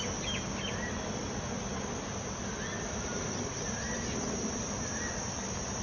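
Open-air ambience with a steady high-pitched insect drone, short bird chirps every second or so, and a low background rumble.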